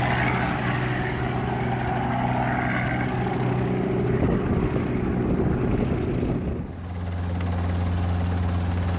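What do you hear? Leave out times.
A helicopter taking off and flying away, heard from the ground as a pitched rotor and engine sound.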